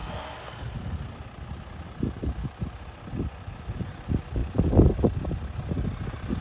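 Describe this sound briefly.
Jeep Wrangler Unlimited Rubicon crawling slowly over rocks, heard from a distance as an irregular low rumble that swells and fades.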